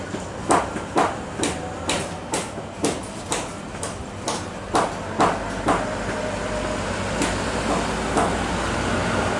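Sharp knocks repeating about twice a second for around six seconds, then two more spaced further apart. Under them runs the steady hum of a jet airliner on the runway, growing a little louder toward the end.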